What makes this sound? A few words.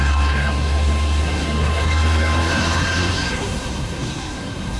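tow truck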